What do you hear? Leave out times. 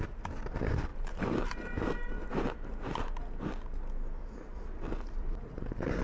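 A person biting into and chewing a slab of soft, powdery frozen ice close to the microphone: a dense, irregular run of sharp crunches and crackles.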